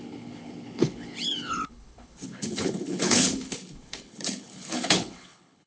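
A cat's meow, one falling call about one and a half seconds in, just after a sharp click, over a steady hum. Then a run of loud noisy bursts, the loudest near three and a half seconds in, dying away near the end.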